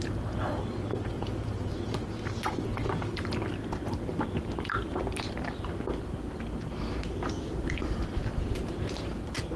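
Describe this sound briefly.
Close-miked eating of the last of a pista kulfi ice cream bar on a stick: biting and chewing, heard as scattered sharp mouth clicks at an irregular pace, a few of them louder.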